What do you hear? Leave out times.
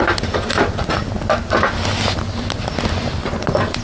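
Small sticks cracking and knocking as they are worked with a knife and laid on a campfire.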